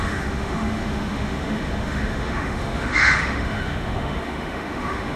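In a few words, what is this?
crow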